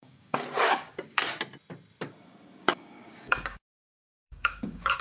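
Scraping and rubbing noises with several sharp knocks, broken by an abrupt cut to dead silence partway through.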